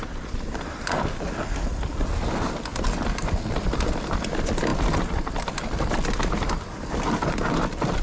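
Mountain bike riding down a rough forest trail: tyre noise on dirt with many small knocks and rattles from the bike over the terrain.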